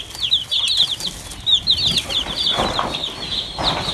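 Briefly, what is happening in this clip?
A brood of baby chicks peeping continuously, many short high chirps overlapping.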